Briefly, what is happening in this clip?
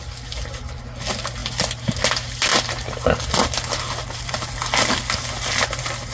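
A white plastic mailer bag being torn open by hand, with several short, sharp rips and crinkling in between.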